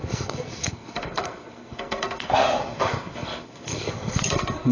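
Eating at the table: chopsticks clicking against the metal pan and dishes, with wet mouth noises of eating spicy tteokbokki. A short low thump stands out near the end.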